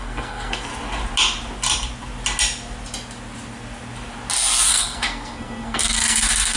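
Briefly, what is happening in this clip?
Plastic zip ties being pulled tight by hand, ratcheting through their locks.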